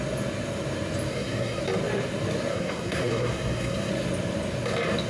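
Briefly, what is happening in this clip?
A metal utensil clinking against a glass bowl of beaten eggs.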